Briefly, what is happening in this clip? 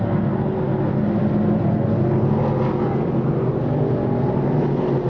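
Dirt modified race cars' V8 engines running on the track, several at once, their pitch rising and falling as the cars pass.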